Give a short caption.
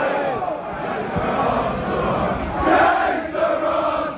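Football supporters in a stadium stand chanting and singing together loudly.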